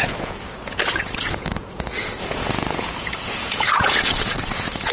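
Water splashing and trickling in a bucket as hands are rinsed in it, washing off fish slime, with a few knocks of handling; the splashing is loudest about four seconds in.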